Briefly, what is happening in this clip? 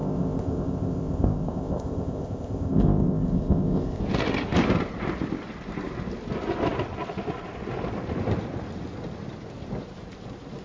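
Thunderstorm soundscape.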